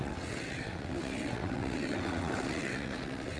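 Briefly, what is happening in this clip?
Double-stack intermodal freight cars rolling past close by, loud and steady, their wheels clattering in a regular rhythm over the rails with a recurring high wheel squeal.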